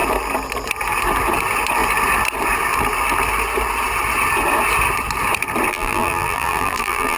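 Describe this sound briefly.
Mountain bike rolling fast down a rocky dirt singletrack: a steady rush of tyre and wind noise with constant rattling and many small knocks as the bike runs over loose stones.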